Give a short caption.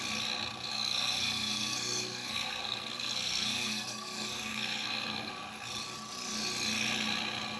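Wood lathe spinning a wet-wood blank at about 1800 RPM while a 12 mm square carbide cutter scrapes into its face in rough turning. A steady motor hum sits under a rasping cutting noise that swells and eases as the tool is pushed in and drawn back.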